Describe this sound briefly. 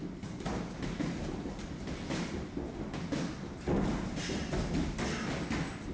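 Boxing gloves landing punches during sparring.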